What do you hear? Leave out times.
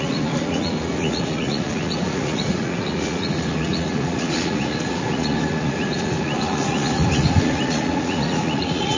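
Outdoor ambience.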